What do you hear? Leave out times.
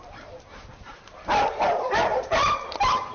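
Dogs barking and yipping during rough play-wrestling.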